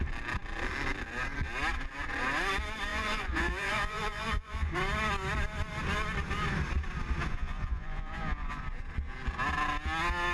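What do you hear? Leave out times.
Motocross dirt bike engine heard up close from on board, its pitch climbing and falling again and again as the rider works the throttle and gears.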